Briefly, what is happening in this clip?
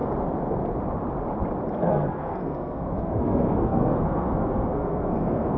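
Surf and water sloshing against a waterproof camera housing, heard as a loud, muffled, steady rumble.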